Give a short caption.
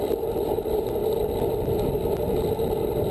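Steady wind rush over the microphone of a camera mounted on a moving road bicycle's handlebars, a dull, even noise with no change in level.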